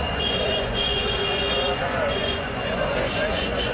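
Dense crowd hubbub: many voices talking and calling at once close around, with road traffic underneath. A high steady tone comes and goes through the first two and a half seconds.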